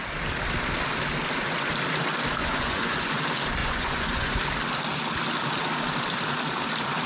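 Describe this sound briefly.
Small creek waterfall pouring over a bank ledge into a pool.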